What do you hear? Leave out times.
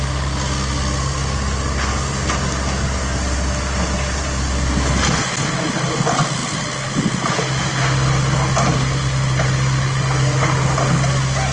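Caterpillar 307E2 mini excavator's diesel engine running steadily under digging load, with occasional sharp knocks of rocks and soil against the bucket.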